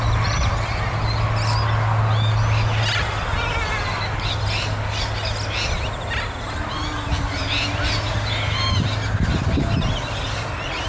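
Birds chirping and calling in short scattered notes over wind rumbling on the microphone, with a low steady hum that fades out about nine seconds in.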